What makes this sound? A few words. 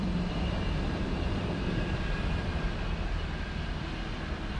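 wind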